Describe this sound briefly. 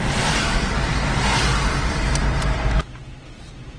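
Steady low rumble of a car driving.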